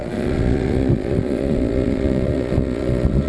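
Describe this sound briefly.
Outboard motor pushing a small skiff over a rush of wind and water.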